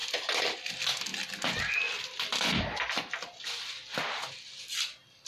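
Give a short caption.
Black bubble-wrap packaging crinkling and crackling as hands pull and tear at it to open a heavily taped parcel.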